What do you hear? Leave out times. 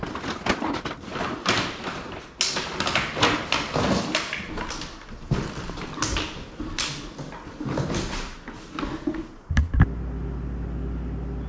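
Cardboard box and bags rustling, scraping and knocking as they are handled and moved.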